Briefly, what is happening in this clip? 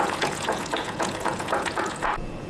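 Wire whisk beating smooth rice-flour and besan dosa batter in a glass bowl.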